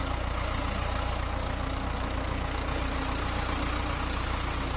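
Mahindra Arjun tractor's diesel engine running steadily while the tractor moves slowly through a flooded paddy field.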